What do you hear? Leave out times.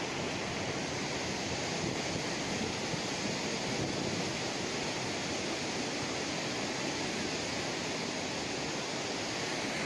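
River water rushing through barrage gates and churning below the piers.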